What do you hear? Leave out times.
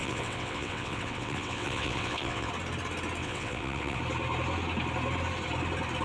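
JCB 3DX Xpert backhoe loader's diesel engine running steadily as it digs soil and loads a trolley, with a few sharp knocks from the bucket and earth.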